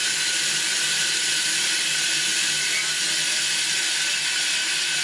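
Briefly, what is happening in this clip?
Steam locomotive letting off steam.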